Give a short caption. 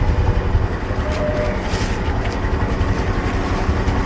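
Steady low rumble of a moving vehicle, even throughout with no distinct events.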